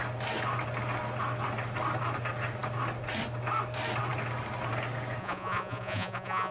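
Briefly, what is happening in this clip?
Cricut Maker cutting machine working a pen-drawing job: its motors whine in short, irregular bursts as the carriage and mat rollers move, with frequent small clicks over a steady low hum.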